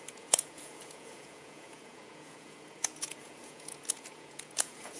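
Sparse small clicks and taps as a rubber elastic is wound around a 3D-printed plastic pen holder. One sharper click comes about half a second in, and several lighter ones come from about three seconds in.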